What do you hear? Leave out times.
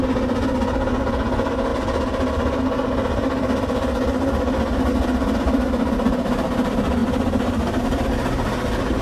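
Ffestiniog Railway narrow-gauge steam train running past: locomotive exhaust and the rumble and clatter of coach wheels on the rails.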